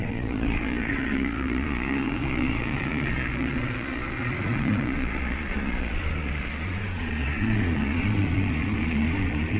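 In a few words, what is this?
outboard motor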